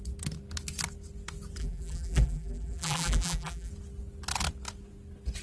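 Plastic layers of a 7x7x7 Ball in a Cube twisty puzzle being turned and handled: a quick, irregular run of clicks and clacks, with a sharp knock about two seconds in and a burst of clacks just after. A faint steady hum runs underneath.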